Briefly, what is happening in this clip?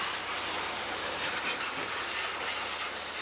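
High-pressure washer jet spraying water onto a scooter: a steady hiss of spray with a low steady hum from the washer's pump motor underneath.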